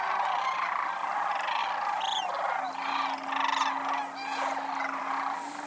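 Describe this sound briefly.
A large flock of sandhill cranes calling at once.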